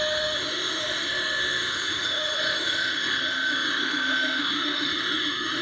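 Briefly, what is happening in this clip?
Heavy-duty CNC lathe turning a steel railway wheel on its axle, the cutting insert machining the wheel's tread and flange. The cut and the machine make a steady high-pitched whine with several held tones over a hiss.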